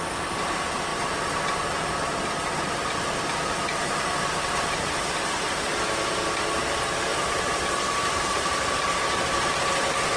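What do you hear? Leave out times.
Volvo FH lorry's diesel engine running steadily at low speed, heard inside the cab, with road noise and faint clicks and rattles now and then.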